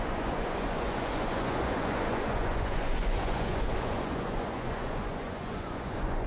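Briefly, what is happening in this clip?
Ocean surf: small waves breaking and washing up the sand, the wash swelling and easing in turn, with gusts of wind rumbling on the microphone now and then.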